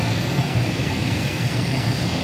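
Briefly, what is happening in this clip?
Aircraft engines running steadily, a constant low noise with a faint high whine over it.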